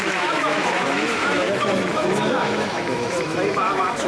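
Several people's voices talking and calling out at once, overlapping so that no single speaker stands out.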